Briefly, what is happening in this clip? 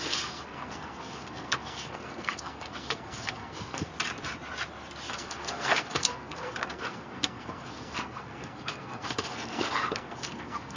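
Two dogs, a pit bull puppy and an older black dog, play-fighting at close range: panting with many short sharp jaw snaps and clicks scattered throughout.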